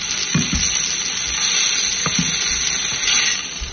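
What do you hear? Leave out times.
Pancakes sizzling in a nonstick frying pan.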